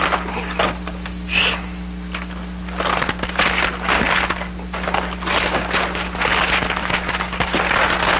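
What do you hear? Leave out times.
Wooden slatted folding chair clattering and creaking as a man struggles inside it.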